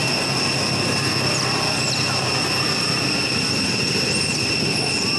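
Steady outdoor ambience: a constant high-pitched whine over a low continuous rumble, with a few brief chirps now and then.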